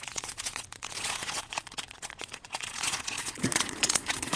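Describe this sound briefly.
Clear plastic wrapper around a makeup brush crinkling as it is handled, a steady run of small irregular crackles.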